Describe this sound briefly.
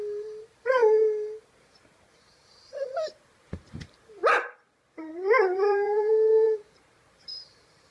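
A dog 'singing' out of mild annoyance.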